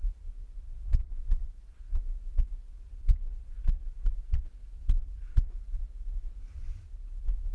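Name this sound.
footsteps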